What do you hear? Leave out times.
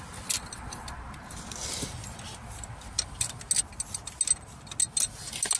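Irregular small metallic clicks and clinks of a socket wrench and extension bar as new glow plugs are screwed into the diesel engine's cylinder head.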